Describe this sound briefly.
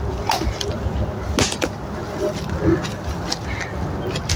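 Footsteps of a walker on a forest floor, with a low rumble of movement and a few sharp snaps of dry twigs.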